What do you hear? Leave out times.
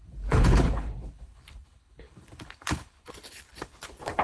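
Clear plastic packaging of a cards-and-envelopes pack being torn open.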